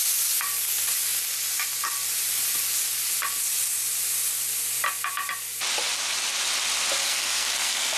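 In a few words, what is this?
frying meat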